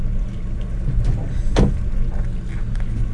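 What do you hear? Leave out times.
Steady low rumble aboard a small fishing boat.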